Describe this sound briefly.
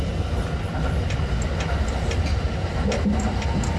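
Running noise of a Kintetsu electric local train, heard from inside the front car: a steady low rumble of wheels on rail with faint clicks.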